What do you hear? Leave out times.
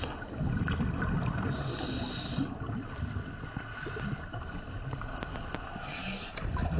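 Underwater recording of a diver breathing through a scuba regulator.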